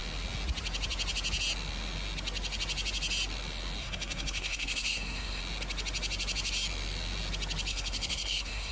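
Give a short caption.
Cicadas singing.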